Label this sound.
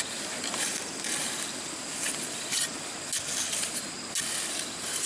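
digging tool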